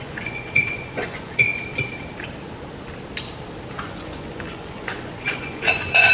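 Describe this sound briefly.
Metal fork clinking against a glass bowl several times, each clink ringing briefly.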